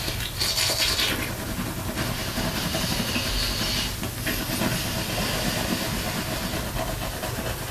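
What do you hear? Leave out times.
Manual toothbrush scrubbing teeth.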